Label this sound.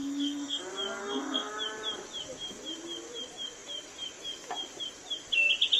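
cow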